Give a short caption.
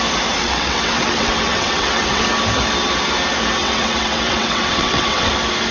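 Several robot vacuums running at once on a hardwood floor: a steady whir of motors and brushes with faint whining tones.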